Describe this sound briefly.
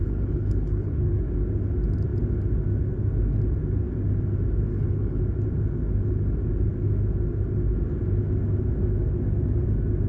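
Passenger ferry's engines running under way, a steady low drone with a fainter steady hum above it.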